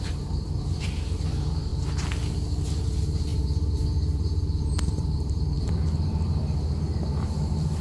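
Steady high insect chirring, under a low rumble on the microphone, with a few short sharp snaps, the sharpest about four and a half seconds in.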